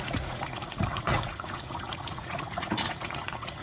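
Meat and potato curry simmering in a casserole pot, bubbling and popping steadily. A sharp knock comes about a second in, and a fainter one near the end.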